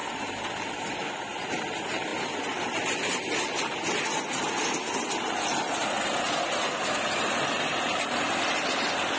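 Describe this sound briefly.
Diesel engines of a Massey Ferguson 241 DI tractor and a JCB 3DX backhoe loader running steadily.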